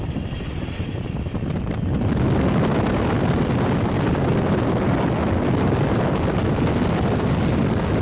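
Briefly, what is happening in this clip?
Radial engine of an open-cockpit biplane running in flight, buried in heavy wind rush on the microphone.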